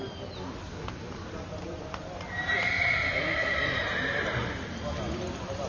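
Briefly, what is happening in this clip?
A horse whinnying.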